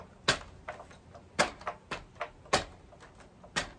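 Wrapped fists striking a wooden makiwara post in steady bone-conditioning punches: four hard knocks about a second apart, with lighter knocks in between.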